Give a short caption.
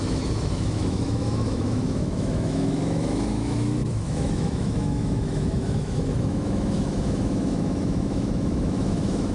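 Motorcycle engine running under way, its note climbing and sinking with the throttle, over a steady low rumble.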